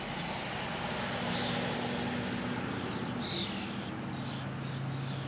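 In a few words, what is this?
starling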